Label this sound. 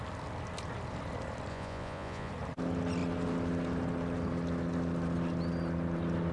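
engine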